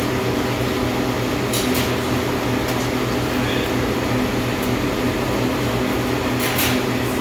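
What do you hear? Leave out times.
Steady machine hum, as from a restaurant's ventilation or refrigeration unit.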